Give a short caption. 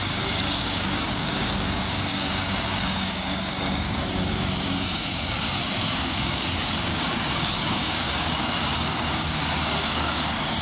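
Helicopter running on the ground with its rotor turning.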